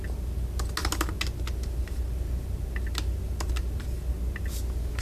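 Typing on a MacBook laptop keyboard: light key clicks in a few short clusters, with a brief louder rub shortly before the end.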